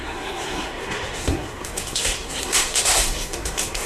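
Foil trading-card pack wrapper crinkling in the hands: a few short rustles a little past halfway, the loudest two close together.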